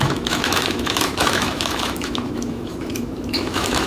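Potato chip bag crinkling as it is handled. There is a quick run of crackles for about the first two seconds, fewer after that, and a few more near the end.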